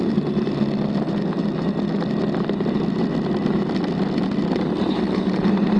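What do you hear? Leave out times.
Off-road buggy engine running steadily, heard from on board the buggy.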